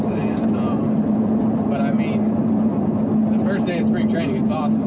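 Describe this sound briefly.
Steady engine and road drone of a moving car, heard from inside the cabin, with a constant low hum running evenly throughout.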